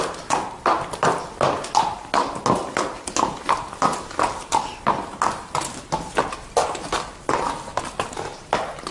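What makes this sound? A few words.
horse hooves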